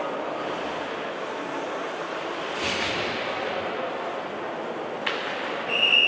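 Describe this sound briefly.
Ice hockey rink sounds.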